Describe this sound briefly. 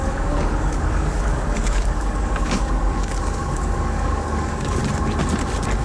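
Ski-Doo Skandic 900 ACE snowmobile's three-cylinder four-stroke engine running as the machine drives through brush, towing a toboggan.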